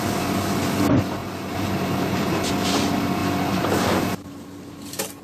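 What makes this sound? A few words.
tape measure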